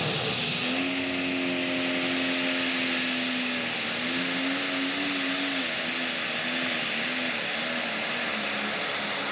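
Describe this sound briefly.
Turbocharged diesel engine of a Farmall light pro stock pulling tractor at full throttle, dragging the sled with a high turbo whistle over the engine.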